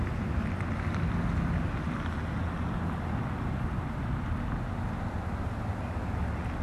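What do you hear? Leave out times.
A low, steady engine rumble whose pitch shifts a little now and then, under an even rushing noise.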